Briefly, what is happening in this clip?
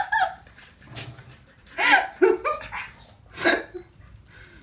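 Finnish Lapphund puppies yapping and whining in repeated bursts of short, high-pitched yips, with brief pauses between the bursts.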